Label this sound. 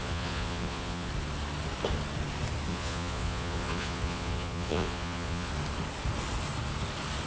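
claypot sizzling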